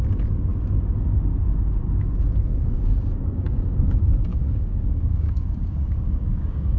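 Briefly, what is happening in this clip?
Steady low road rumble heard from inside a moving car's cabin, with a few faint clicks and ticks over it.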